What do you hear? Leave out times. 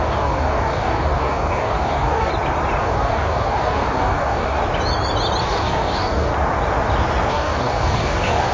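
Thin high whine of a 64 mm electric ducted fan on a model jet flying at a distance.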